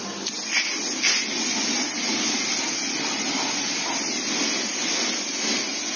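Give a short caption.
Car-wash foam lance spraying thick foam onto a car's bodywork.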